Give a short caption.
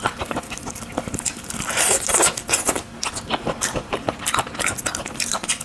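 A person eating raw marinated shrimp: wet chewing and biting with crunching, a steady run of small clicks and a few louder bursts of bites.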